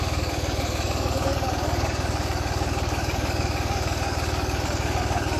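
Diesel farm tractor engine idling steadily, with an even, rapid low exhaust pulse.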